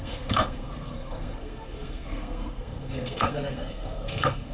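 Kitchen knife slicing garlic cloves on a wooden chopping board: three sharp knocks of the blade against the board, spaced a second or more apart.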